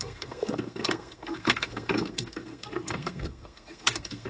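Handling noise: irregular rustling and light clicks as the recording phone is moved about and brushes against clothing.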